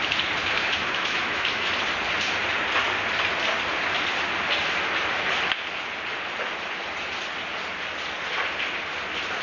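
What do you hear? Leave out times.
Heavy rain falling steadily, a dense hiss heard from inside a garage.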